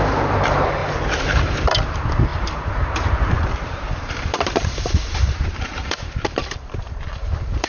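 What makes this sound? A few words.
axe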